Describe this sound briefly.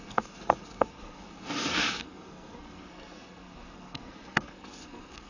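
Antique Willcox & Gibbs sewing machine handled and turned by hand: scattered sharp clicks and knocks of its metal parts.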